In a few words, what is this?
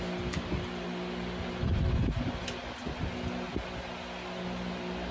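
fan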